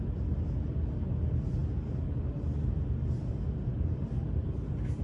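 A steady low rumble, with a few faint scratches of a dry-erase marker writing on a whiteboard.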